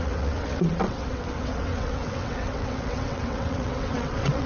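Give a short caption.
Swarm of honey bees buzzing steadily around a wild colony opened up in a brick wall, the flying bees stirred up by the comb being cut out. A few light clicks and knocks of a metal hive tool against comb and brick.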